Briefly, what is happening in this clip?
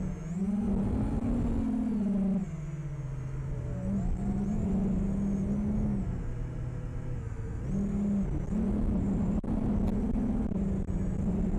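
FPV racing quadcopter's motors and propellers whining, heard from its onboard camera.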